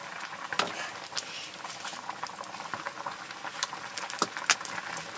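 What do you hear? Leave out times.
Nettle greens simmering in an iron wok over a wood fire: steady bubbling with scattered sharper clicks.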